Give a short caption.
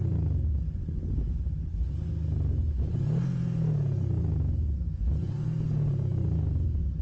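Audi SQ5 TDI's 3-litre biturbo V6 diesel, heard at its quad tailpipes, revved at a standstill. It idles.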